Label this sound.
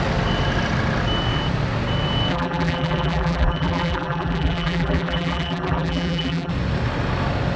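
loader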